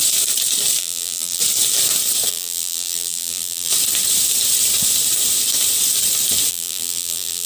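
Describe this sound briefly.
Chopped onions frying in hot fat in a stainless steel pot, a steady sizzle with faint scattered crackles, as they are lightly browned.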